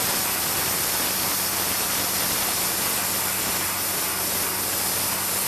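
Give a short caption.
Air-plasma cutter cutting steadily: an even, loud hiss from the plasma arc and its compressed-air jet, fed by a separate air compressor. A low steady hum runs underneath.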